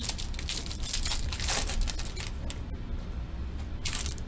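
Foil wrapper of a Panini Select basketball card pack being torn open and crinkled by hand: a run of quick, sharp crackles, loudest a little under two seconds in, with another burst near the end.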